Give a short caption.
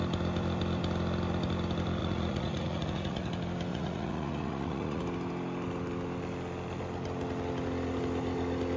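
2004 Lawn-Boy 22260 Commercial mower's 6.5 hp two-cycle Duraforce engine running at speed while cutting grass.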